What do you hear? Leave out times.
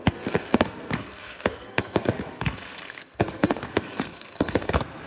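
Fireworks barrage: rapid, dense bangs of shells launching and bursting.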